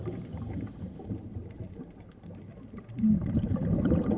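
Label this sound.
scuba bubbles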